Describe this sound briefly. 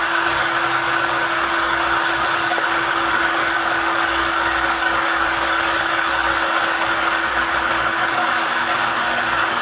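Vertical milling machine's end mill cutting a small flat on a 1018 cold-rolled steel stop.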